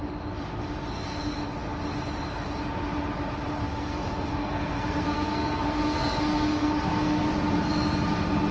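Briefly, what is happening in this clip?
Diesel locomotives of a BNSF intermodal train running down the grade.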